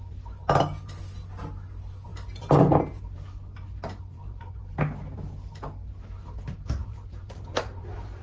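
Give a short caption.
Glassware and a plastic milk bottle handled and set down on a kitchen countertop: a string of separate knocks and clinks, some briefly ringing.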